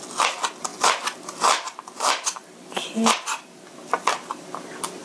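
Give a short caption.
Chef's knife chopping a halved, scored onion into dice on a plastic cutting board.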